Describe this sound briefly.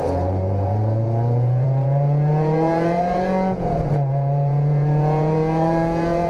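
Mazda Miata race car engine heard from inside the cockpit, pitch climbing and dropping again and again as it revs up and shifts through the gears.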